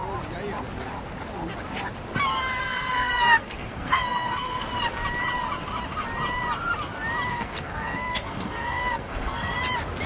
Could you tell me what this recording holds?
Content warning
I recorded it in South Queensferry under the bridge near the Forth Railway Bridge, Scotland. On recording, you can hear traffic on the road and gulls and sounds from there. Conversations.
car, cars, conversations, field-recording, road, seagulls, street